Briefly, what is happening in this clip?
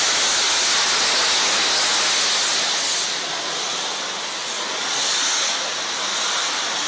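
Small jet turbine worn on a performer's back, running hard.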